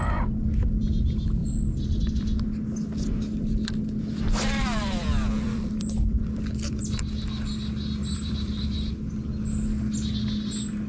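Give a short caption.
Bow-mounted electric trolling motor humming steadily.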